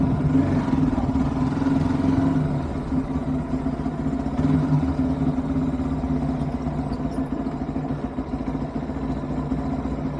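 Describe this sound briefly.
Hero Xpulse 200 motorcycle's single-cylinder engine running at a fairly steady pitch, loud and even.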